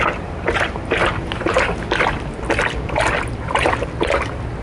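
Wolf hybrid lapping water with its tongue, a wet slap about twice a second, nine or so laps in a row.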